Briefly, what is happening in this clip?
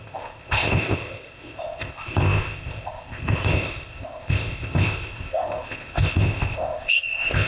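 Bodies hitting wrestling mats in a large hall.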